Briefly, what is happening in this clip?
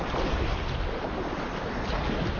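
River current rushing and splashing around an inflatable packraft, heard from on board at water level, with wind buffeting the microphone.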